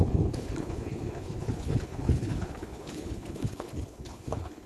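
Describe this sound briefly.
Wind buffeting the camera microphone outdoors.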